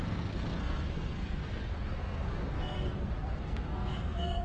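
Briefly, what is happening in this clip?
Road traffic heard from a moving vehicle: a steady low rumble of engine and road noise.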